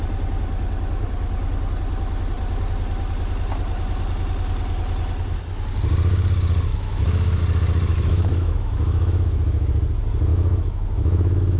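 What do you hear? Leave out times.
Honda NC750X's parallel-twin engine ticking over steadily.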